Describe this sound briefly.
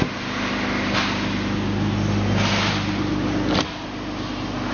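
A steady low mechanical hum, with a dozen or so sharp knocks and clunks as the SUV's doors are opened and handled.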